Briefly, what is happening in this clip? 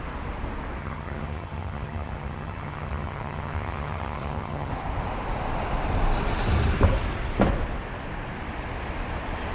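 City street traffic, with vehicles passing close by in two louder swells.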